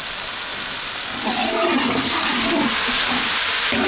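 Chili sauce, garlic and fish sauce sizzling in hot oil in a large aluminium wok as a metal spatula stirs it; the sizzle grows louder about one and a half seconds in.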